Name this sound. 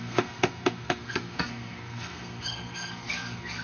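plastic toys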